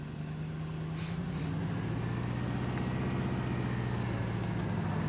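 An off-road 4x4's engine runs steadily, its note dropping to a lower pitch about one and a half seconds in. There is a brief hiss about a second in.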